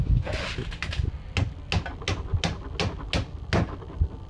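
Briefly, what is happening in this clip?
Claw hammer tapping a white plastic block against a hard drive magnet clamped in a bench vise, working the magnet off its steel base plate.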